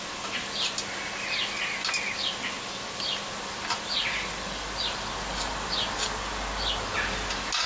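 A small hand tool prying at a tight plastic part of a Nordmende Transita transistor radio: a run of short high squeaks that fall in pitch, light clicks, and one sharp click near the end.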